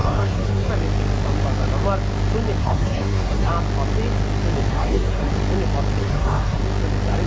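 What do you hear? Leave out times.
A steady, loud low hum that does not change, with a man's voice talking faintly underneath it and a constant high-pitched whine.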